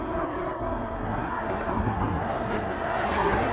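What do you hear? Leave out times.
Motorway traffic: lorries and cars passing one after another, their tyre and engine noise swelling and fading over a steady road hum.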